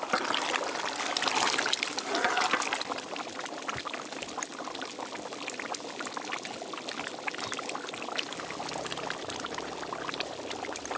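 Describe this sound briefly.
A large pot of thick mutton curry bubbling steadily at a simmer.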